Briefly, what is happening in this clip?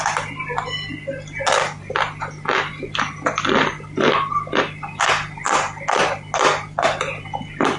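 Frozen chocolate being bitten and chewed close to the mouth.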